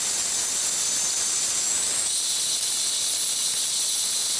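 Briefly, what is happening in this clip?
Vertical bandsaw cutting a 3/32-inch 52100 carbon steel knife blank along its profile: a steady hiss with a high whine that rises and falls in pitch.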